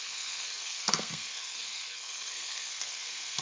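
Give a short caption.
Chopped chicken, carrot and bell peppers sizzling steadily in hot oil in a frying pan. A few short sharp knocks cut through it.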